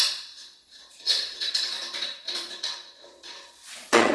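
Light metallic clicks and scraping as a flexible hose's connector nut is turned by hand on a chrome angle valve, then a sudden loud knock near the end.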